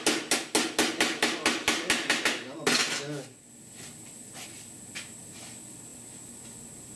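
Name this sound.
planishing hammer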